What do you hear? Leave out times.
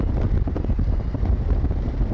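Steady wind rushing over the microphone, mixed with the low road and engine rumble of a moving car.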